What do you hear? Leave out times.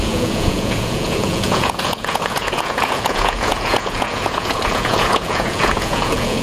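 Steady noise of a standing crowd of guests.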